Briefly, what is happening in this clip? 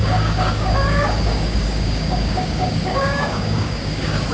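Chickens clucking.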